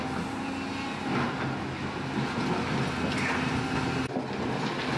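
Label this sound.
excavator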